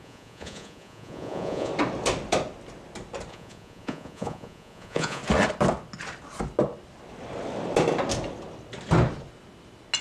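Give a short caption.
Scattered metallic clinks and taps of an open-end wrench and steel studs being handled against a cast aluminium motorcycle crankcase.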